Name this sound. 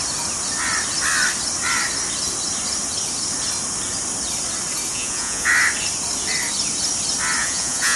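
birds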